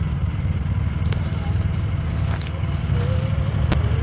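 Kawasaki KRX side-by-side's engine running low and steady as it crawls over rock, with a few sharp clicks, the sharpest near the end.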